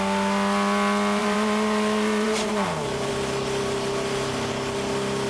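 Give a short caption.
Holden Gemini race car's four-cylinder engine heard from inside the cabin, pulling hard with its pitch climbing steadily.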